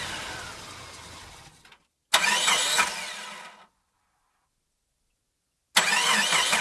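Three separate bursts of car engine sound, each starting suddenly and fading away over one to three seconds, with dead silence between them.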